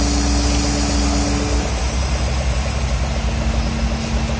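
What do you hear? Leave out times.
Heavy diesel engine of a truck-mounted crane running steadily.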